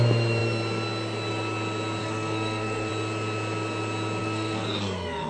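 CNC router spindle motor under Mach3 PWM speed control, running with a steady whine, then spinning down with falling pitch about five seconds in.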